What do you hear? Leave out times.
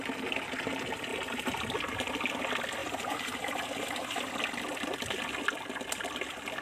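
Water gushing steadily, flecked with small splashes.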